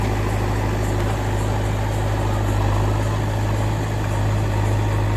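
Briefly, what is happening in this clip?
Diesel engines of a JCB backhoe loader and a tractor running steadily with a deep, even hum.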